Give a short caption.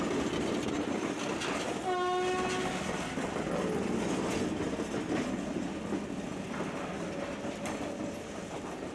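Loaded hopper wagons rolling slowly past at close range: wheels rumbling and clacking over the rail joints, running gear and bodies rattling.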